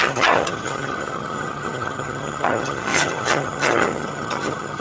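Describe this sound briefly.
Steel cooking grate inside a barbecue smoker being shifted with a metal hook tool: several metal scrapes and knocks.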